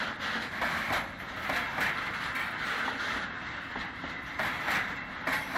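Freight train of covered sliding-wall wagons rolling past, loud, its wheels clattering over the rails in a continuous run of clacks.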